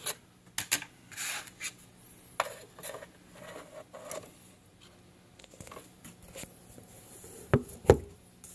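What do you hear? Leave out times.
Apple M0130 400K floppy drive (Sony OA-D34V mechanism) reading a disk.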